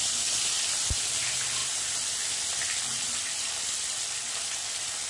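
Turmeric-marinated fish pieces frying in hot mustard oil in a kadai: a steady, intense sizzle that starts abruptly as the fish goes into the oil. Two brief low thumps come near the start and about a second in.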